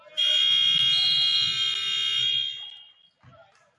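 Gymnasium scoreboard horn sounding the end of the first quarter: one loud, steady buzz of about two and a half seconds, starting a fraction of a second in.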